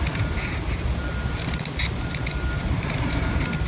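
Small scissors cutting through fabric ribbon to trim the ends of a bow: a series of faint, short snips in small clusters.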